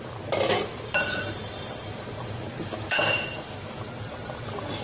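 Beef stock with whole spices simmering in an uncovered pot on a gas stove, a faint steady background. Two light metallic clicks come about half a second and a second in, and a sharp, ringing metal clink about three seconds in is the loudest sound.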